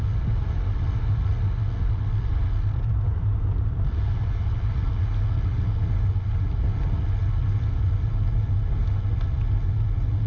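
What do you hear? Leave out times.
Steady low rumble of riding noise picked up by a bicycle-mounted camera.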